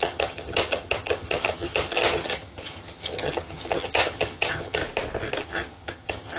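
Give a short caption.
Phillips screwdriver turning an M3 bolt into the stabilizer mount of a foam RC jet: a few scattered clicks and taps.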